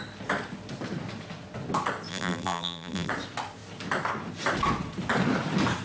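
Table tennis doubles rally: the celluloid ball ticking sharply off bats and table, a click roughly every half second at an uneven rhythm.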